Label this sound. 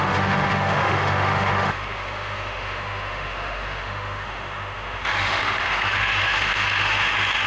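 tractor engine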